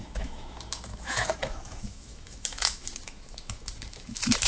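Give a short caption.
Crinkling and tearing of a plastic trading-card pack wrapper, with light handling clicks.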